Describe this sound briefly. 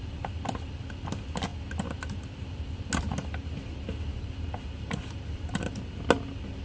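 Irregular clicking of a computer keyboard and mouse, single clicks and short clusters with pauses between them, over a faint steady hum.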